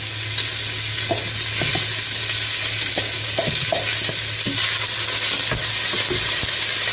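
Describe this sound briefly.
Chopped onions sizzling as they sauté in olive oil in a stainless steel pot, stirred with a wooden spatula that scrapes and knocks against the pot now and then. A steady low hum runs underneath.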